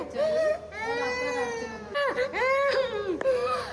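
A small boy wailing, about four long drawn-out cries in a row with short breaths between them.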